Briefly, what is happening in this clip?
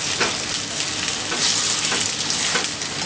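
Chicken thigh pieces sizzling and frying in a nonstick frying pan while being stirred and turned with wooden chopsticks, with occasional sharp clicks as the chopsticks knock the pan.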